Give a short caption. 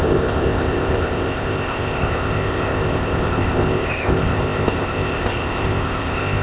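Keikyu 1500-series electric commuter train with Toyo IGBT-VVVF control running at speed, heard from inside the passenger car.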